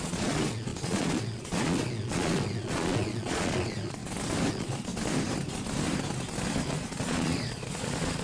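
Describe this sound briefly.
A drag car's engine running through open, unsilenced exhaust headers, loud and crackling throughout.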